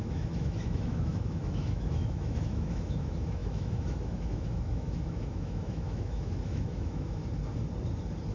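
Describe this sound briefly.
Moscow Monorail train, rubber-tyred and driven by a linear induction motor, running along its elevated concrete beam and heard from inside the car.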